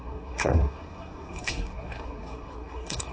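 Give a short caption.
Cooked blue crab shells being cracked and picked apart by hand.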